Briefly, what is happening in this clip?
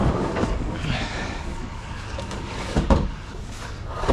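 Empty plastic beverage crates being handled and stacked, clattering and knocking against each other and the truck's metal liftgate in a string of sharp knocks. A steady low rumble runs underneath.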